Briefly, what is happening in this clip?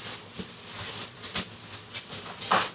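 Scattered light clicks, taps and rustling of small things being handled.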